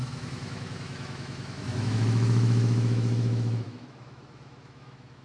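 The AMC 360 V8 (5.9 L) of a 1987 Jeep J10 running at a steady rumble, then accelerating hard for about two seconds as the truck pulls away. Near the four-second mark it drops off sharply and carries on more quietly as the truck moves off.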